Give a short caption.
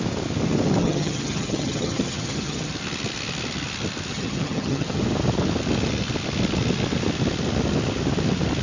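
De Havilland Tiger Moth biplane in flight, heard from the open cockpit: its four-cylinder Gipsy Major engine and propeller run steadily under rushing wind.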